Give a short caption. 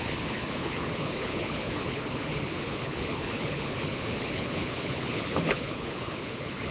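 Whitewater mountain stream rushing steadily over rocks in a fast cascade.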